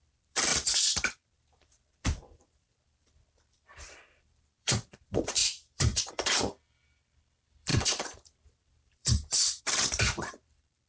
2 of 3 insectoid talking sounds I did on my phone after watching a half decent sci-fi anime with insectoids in it but didn't have a good enough talking sequence imho. •√π¶∆°¥
bug, clicking, creature, fx, gabber, insect, Insectoid, monster, mutant, sci-fi, space, weird